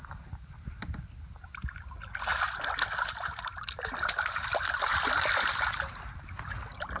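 Water sloshing and splashing against a kayak's hull, getting louder from about two and a half seconds in, over a steady low rumble.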